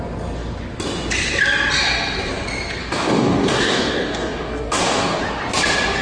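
Badminton rackets hitting a shuttlecock during a doubles rally: about five sharp cracks a second or so apart, each with a short echo from a large hall.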